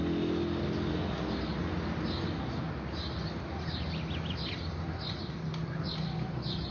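Domestic goslings peeping: short high calls repeated about every two-thirds of a second from about two and a half seconds in, over a steady low hum.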